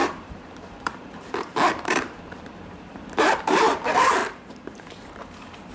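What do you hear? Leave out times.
Zipper on a moulded hard-shell headphone carrying case being drawn in short rasping runs, in three bursts, the last one the longest.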